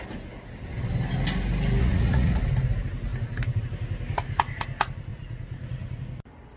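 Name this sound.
traffic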